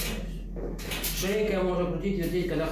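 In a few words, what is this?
human groan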